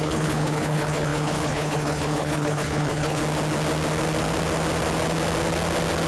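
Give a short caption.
Onboard sound of a home-built twin-motor electric model airplane: its brushless electric motors and propellers running with a loud, steady hum over a rush of noise.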